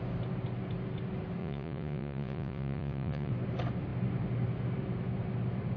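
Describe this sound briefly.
Steady drone of a car driving at highway speed, heard from inside the cabin.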